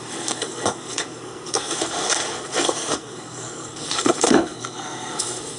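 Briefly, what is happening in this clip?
Hands handling art supplies on a work table: a run of small clicks and rustles.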